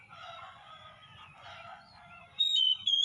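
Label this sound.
magpie-robin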